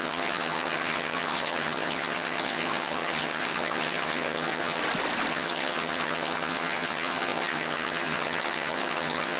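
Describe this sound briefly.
Steady rush of water with many small trickles and splashes, as of lake water lapping on a rocky shore.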